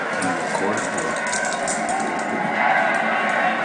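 Television sound from a football game broadcast: indistinct commentator's voice over a steady background haze.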